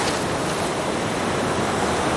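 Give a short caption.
Small ocean waves breaking and washing up a sandy beach, a steady surf wash that swells and eases.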